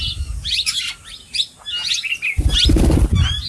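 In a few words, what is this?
parakeet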